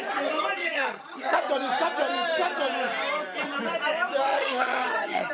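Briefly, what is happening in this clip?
Several people talking at once, a crowd's overlapping chatter with no single voice standing out.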